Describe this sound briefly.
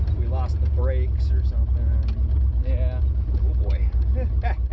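Steady low rumble of a roofless Lincoln driving on a dusty dirt road: engine, road and wind noise in the open cabin. Indistinct voices come and go over it.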